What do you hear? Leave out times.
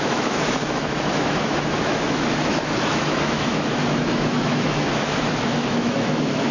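Large multi-outboard boats, among them a Midnight Express on quad Mercury Racing 450 hp outboards, running at speed: a steady outboard drone that shifts in pitch a few times, under the rush of hull spray and wake water.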